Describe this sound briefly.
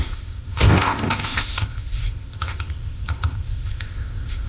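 Scattered clicks and light knocks from a small brass model engine being turned over by hand and its miniature RC carburetor being handled, over a steady low hum. The ignition is off, so the engine does not fire.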